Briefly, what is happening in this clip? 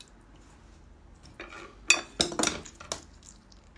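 A person eating sauced octopus and squid close to the microphone: wet chewing, biting and sticky mouth clicks.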